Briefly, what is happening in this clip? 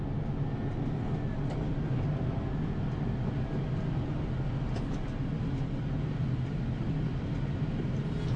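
Kubota M7060 tractor's diesel engine running steadily with its front-mounted snowblower working, a continuous low drone.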